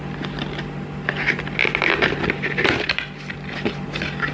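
White cardboard watch box being handled and opened by hand: soft scraping and rustling of the board with scattered small clicks, and one sharp snap about three seconds in.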